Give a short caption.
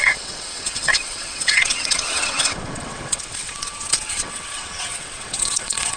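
Metal paint tins and a plastic mixing cup being handled on a workbench: a few sharp clinks and taps.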